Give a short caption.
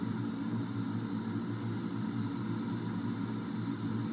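Steady low rumbling hum from a gas stove in use, with cherry tomatoes simmering in a frying pan and a spatula stirring them; a few faint light ticks.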